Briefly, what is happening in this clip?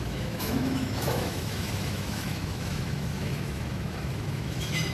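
Spoon and fork clinking lightly against a ceramic soup bowl and plate, several scattered clinks, over a steady low rumble of background noise.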